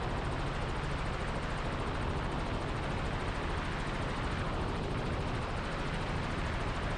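Robinson R44 helicopter in flight: a steady, unchanging noise of the main rotor and piston engine, with a low rumble under an even hiss.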